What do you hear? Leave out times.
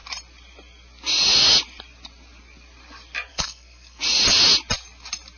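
Barn owl nestlings hissing.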